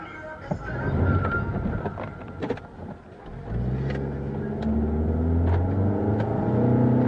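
Car engine heard from inside the cabin, accelerating as the car pulls away from a near standstill. The engine note grows louder and rises from about halfway through.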